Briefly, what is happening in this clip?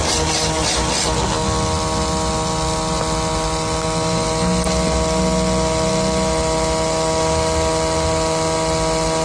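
The Nikko Psycho Gyro's spinning gyroscope flywheel and motor, a steady whine of several tones that sounds like a small jet engine.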